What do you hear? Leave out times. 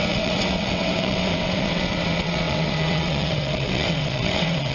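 A 1982 Honda CB400N Superdream's air-cooled parallel-twin engine running on the road, heard from the front fork with wind rushing past.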